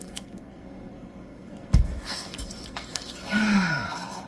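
Raw chicken breasts being handled in a plastic meat tray on a cutting board: a dull thump about two seconds in, then light rustling. Near the end comes a short sigh from a woman, falling in pitch.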